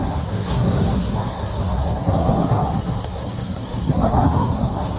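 Engines of vintage tractors running as they drive slowly past close by: a steady, low, rough rumble.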